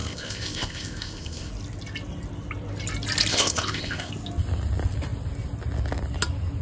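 Milk pouring into a metal kadai, the stream thinning to a trickle and scattered drips, with a short louder rush of pouring near the middle. A low rumble comes in about four and a half seconds in.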